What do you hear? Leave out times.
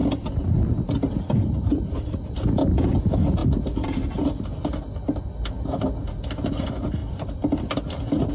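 Irregular clicks, knocks and rubbing from hands working a plastic livewell aerator pump housing into place among hoses and wires.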